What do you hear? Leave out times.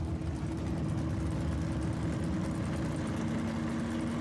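Drag-racing cars' engines rumbling at idle.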